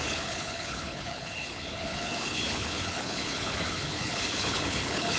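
Double-stack intermodal freight train's loaded well cars rolling past at speed: a steady, loud rumble of steel wheels on the rails.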